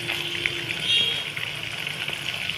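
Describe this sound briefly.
Butter bubbling in a steel pot as it cooks down into ghee: a faint, steady sizzle of fine crackles and pops as its water boils off.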